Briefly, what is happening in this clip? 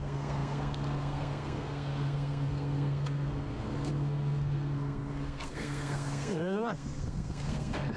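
A steady low motor hum.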